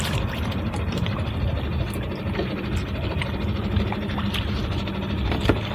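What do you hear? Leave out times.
An engine running steadily with an even low hum, with light clicks scattered through.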